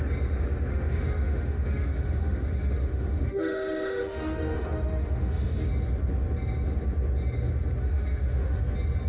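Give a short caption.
Diesel locomotive approaching.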